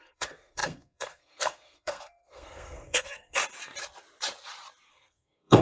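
Sharp scrapes and rustles of a paper bag of dry concrete mix being handled, then a heavy thump about a second before the end as the mix is dumped out into the form.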